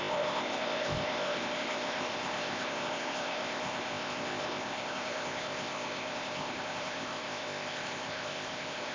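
Dreametech D10 Plus auto-empty base station's suction motor sucking the dust out of the docked robot vacuum's bin and up into the bag in the top of the station. It spins up with a quickly rising whine and runs steadily with a rush of air, then begins to wind down with a falling whine near the end.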